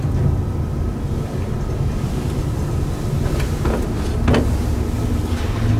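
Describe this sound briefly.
Otis elevator car travelling, its machinery heard from inside the car as a steady low hum.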